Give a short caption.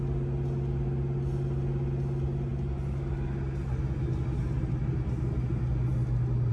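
Supercharged 4.6-litre V8 of a 2003–04 Mustang SVT Cobra running while driving off, heard from inside the car.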